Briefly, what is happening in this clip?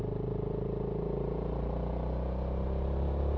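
BSA Gold Star 650's single-cylinder engine pulling through a bend, its pitch rising and falling with the throttle.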